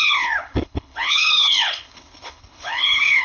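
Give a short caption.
Newborn kitten yelling over and over.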